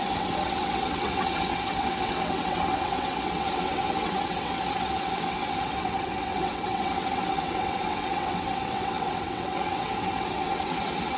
5.20pm train departing Swanage for Norden. Recorded using the on-board microphones of a DR-05 with windshield.